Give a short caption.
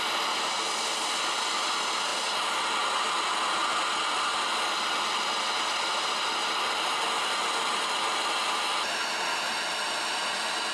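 Gas torch flame hissing steadily while melting silver in a ceramic dish.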